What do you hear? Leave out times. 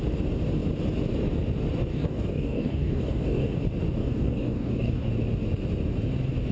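Yamaha motorcycle engine running steadily at road speed under heavy wind and road noise.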